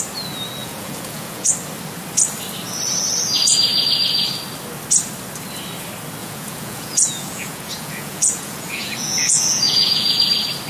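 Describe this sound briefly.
Birds chirping.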